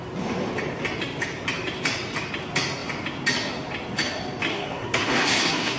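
Heavily loaded Smith machine bar and its stacked weight plates clanking in a run of sharp metallic knocks about two a second, followed by a longer noisy swell near the end.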